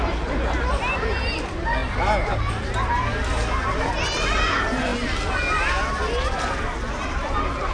Playground, Wallschule, Peterstrasse, Oldenburg, Deutschland - Sommerfest
late afternoon, nice warm spring day, the Sommerfest ends, kids and parents leaving
(Sony PCM D50, Primo EM172)